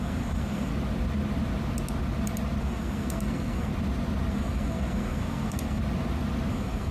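A computer mouse clicked about five times, each click a quick double tick, over a steady low hum.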